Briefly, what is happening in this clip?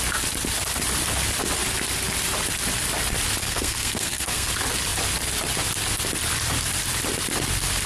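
Steady rain: a constant hiss with many individual drops landing as scattered sharp ticks, over a low steady rumble.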